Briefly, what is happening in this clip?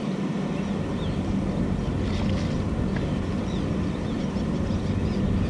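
A steady low engine hum runs throughout.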